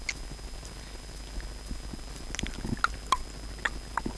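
Steady low electrical hum with a faint high whine, and five or six sharp clicks spaced irregularly from about three seconds in.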